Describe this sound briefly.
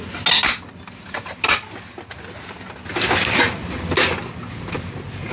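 Plastic housing and parts of a Brother DCP-T700 inkjet printer clicking and knocking as they are handled and fitted together, in irregular sharp clicks and clatters over a low steady hum.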